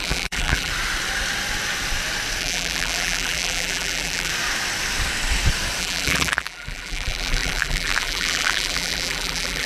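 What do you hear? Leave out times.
Water spraying and dripping onto a waterproof action-camera housing.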